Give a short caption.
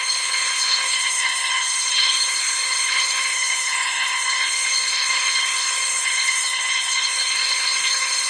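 Handheld electric grinder running with a steady high whine as it smooths the edge of a cut sheet-metal disc.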